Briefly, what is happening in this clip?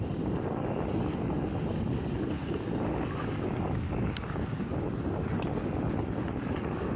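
Wind buffeting the microphone of a camera mounted on a mountain bike, mixed with the tyres rolling over a gravel trail.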